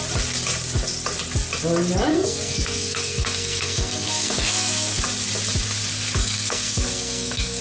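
Chopped garlic and onions sizzling in hot oil in a wok, with a wooden spatula scraping and knocking against the wok about two to three times a second as it stirs. The sizzling grows louder around the middle as more onion goes in.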